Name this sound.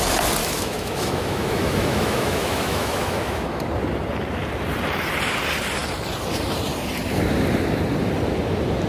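sea waves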